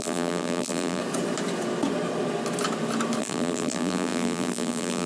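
Kitchen knife slicing tomatoes on a plastic chopping board: irregular sharp taps of the blade against the board, with one louder knock about two seconds in.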